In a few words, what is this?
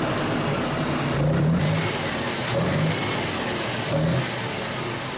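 truck exhaust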